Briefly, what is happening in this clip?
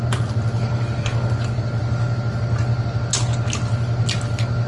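Close-miked mouth sounds of eating sauced chicken wings: scattered wet smacks and clicks over a steady low hum.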